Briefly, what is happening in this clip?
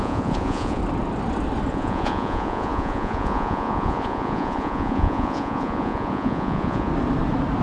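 Steady city road traffic noise heard from a moving bicycle.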